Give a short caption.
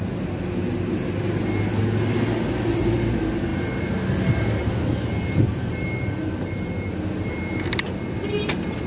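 Engine of a small motor vehicle running, heard from on board while riding.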